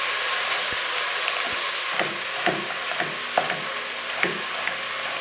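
Celery, carrots and onions sizzling steadily as they brown in hot clarified butter (Butterschmalz) in a pot. From about one and a half seconds in, a chef's knife chops leek on a cutting board, a cut about every half second.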